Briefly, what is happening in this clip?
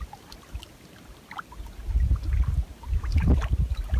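Small waves lapping and splashing against a lakeshore, with many little splashes.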